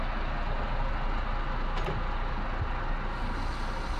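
Metal lathe running steadily, turning aluminum bar stock in a light cut to size. The hiss brightens a little past halfway, with one faint click about one and a half seconds in.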